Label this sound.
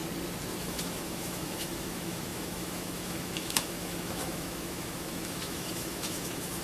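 playing cards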